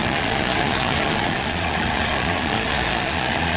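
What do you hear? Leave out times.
Long freight train of hopper wagons and container cars rolling past, a steady rumble of wagons on the track with faint wheel clatter.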